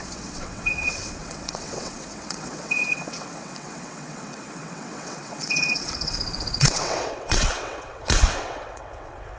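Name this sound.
beeper collar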